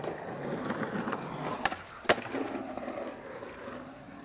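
Skateboard wheels rolling on rough concrete, with sharp clacks of the board striking the ground, the loudest a little over two seconds in.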